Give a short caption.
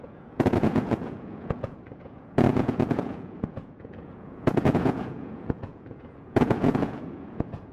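Daytime aerial firework shells bursting overhead.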